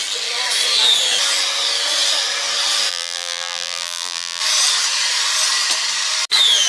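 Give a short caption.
A power grinder working over the quenched leaf-spring steel machete blade. Its whine dips in pitch each time it bears on the steel and rises again, over a steady grinding hiss.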